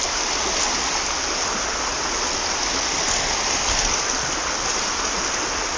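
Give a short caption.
Steady rush of a small river flowing over stones, with an even high hiss above it.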